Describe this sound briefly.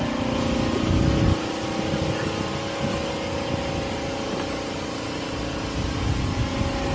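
Steady low mechanical hum with a few constant tones, under an uneven low rumble of wind buffeting the microphone.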